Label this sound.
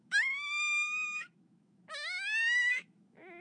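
puppy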